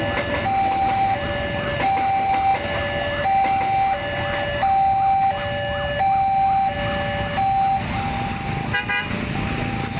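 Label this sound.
crossing alarm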